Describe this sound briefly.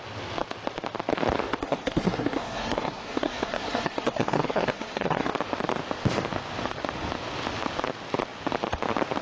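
Aerial fireworks: a dense, continuous crackle of gold crackling stars, with an occasional louder bang of a shell bursting.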